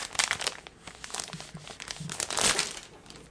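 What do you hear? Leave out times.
Plastic comic book bags crinkling as comics and their cardboard backing boards are handled and slid in and out of them, in irregular bursts with short pauses.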